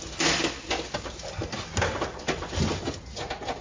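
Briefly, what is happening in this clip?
Irregular rustling, clicking and knocking of a car's wiring loom being handled and fed behind a stripped-out dashboard by hand.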